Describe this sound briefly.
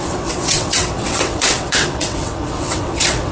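A deck of reading cards being shuffled by hand: a string of irregular short flicks and snaps of the cards.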